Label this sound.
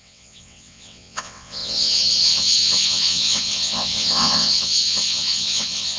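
bird flock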